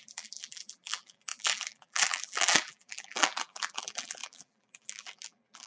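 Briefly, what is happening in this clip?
Foil wrapper of a Bowman Platinum baseball card pack crinkling and tearing as it is opened by hand.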